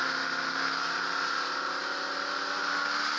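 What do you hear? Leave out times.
Ford Galaxie 427 V8 race engine heard from inside the cabin under hard acceleration, its pitch rising and dropping back several times.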